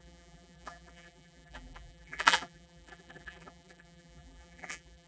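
Small plastic toy figures and accessories being handled and set down against a plastic playset: a scatter of light clicks and taps, with a louder clatter about two and a half seconds in and another near the end.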